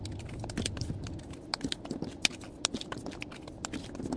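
Photocards being handled by hand: light, irregular clicks and taps of the cards against each other, several in each second.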